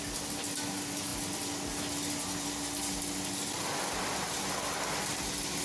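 Olive mill machinery for removing leaves and branches, running with a steady motor hum and a constant tone, under a rushing noise. The rushing swells briefly about three and a half seconds in.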